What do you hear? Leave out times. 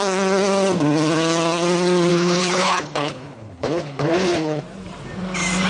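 Rally cars at full throttle on a gravel stage, one after another: engine notes climb and drop sharply with each gear change.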